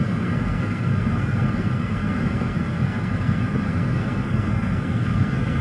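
Steady fan hum of a soldering fume extractor running.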